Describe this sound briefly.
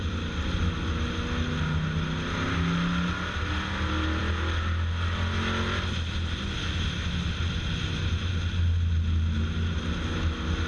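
Bomber-class stock car's engine running at race pace, heard from the hood.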